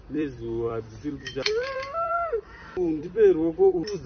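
A woman's voice whining and squealing without words, with a sharp click about one and a half seconds in.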